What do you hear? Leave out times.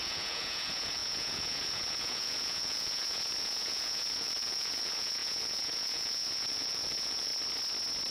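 Rhaetian Railway train running through a tight curve: a loud steady rush of wheel and running noise, with a continuous high-pitched wheel squeal on top.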